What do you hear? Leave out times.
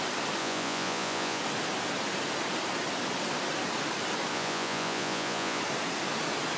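Small waterfall: water pouring steadily over rock ledges, an even rushing noise that does not change.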